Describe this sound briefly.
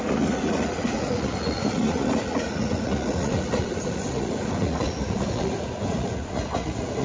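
Electric train running on the rails, its wheels rumbling and clacking.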